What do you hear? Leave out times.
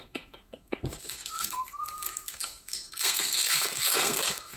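Light clicks and rustles.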